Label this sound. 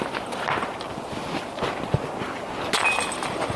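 footsteps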